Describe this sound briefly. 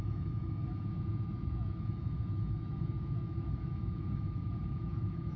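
Cabin noise inside a Boeing 777-300 with Rolls-Royce Trent 892 engines on its approach to land: a loud, steady low rumble of engines and airflow, with a thin steady whine above it.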